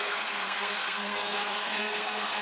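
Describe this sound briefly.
Hand-held electric disc sander switched on and running steadily while wet-sanding a cured epoxy resin and walnut surface with fine-grit abrasive discs.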